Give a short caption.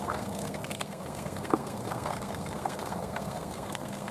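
Hot cooking oil sizzling and crackling as fish deep-fries in a wok, a steady hiss with many small pops and a faint low hum underneath.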